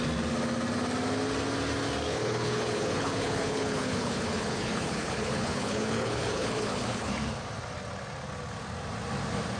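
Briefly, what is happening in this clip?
Off-road 4x4 engines revving, the pitch swinging up and down several times, over steady engine noise as the vehicles crawl across rough ground.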